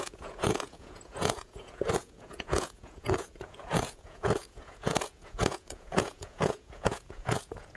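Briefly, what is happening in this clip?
Close-up chewing of refrozen shaved ice coated in matcha powder.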